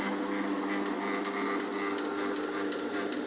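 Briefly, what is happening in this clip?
TASKI single-disc rotary floor machine running steadily, its motor giving a constant hum as the bonnet pad spins over carpet, buffing it. A couple of faint clicks over the hum.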